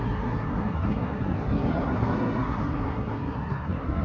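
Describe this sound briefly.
Road traffic passing on a wide road: cars driving by one after another, their tyre and engine noise swelling and fading.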